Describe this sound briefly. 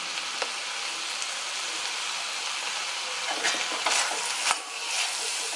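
Chayote cubes sizzling steadily in an iron kadai.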